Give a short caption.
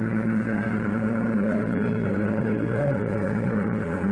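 A live post-rock band holds a steady low drone: a sustained, unchanging hum of notes with a faint wavering tone higher up.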